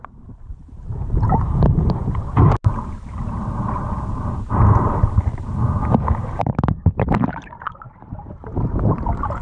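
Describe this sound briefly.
Underwater sound picked up by a GoPro in its waterproof housing: gurgling and rushing river water with scattered knocks and clicks, swelling and fading.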